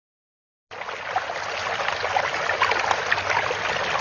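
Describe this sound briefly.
Running water trickling and splashing lightly, like a small stream.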